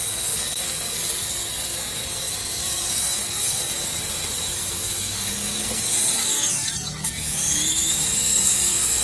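Pressure washer running steadily, spraying soapy water into an AC unit's condenser coil, with a steady hum and a thin high whine. About six and a half seconds in, a whoosh sweeps down in pitch and back up again.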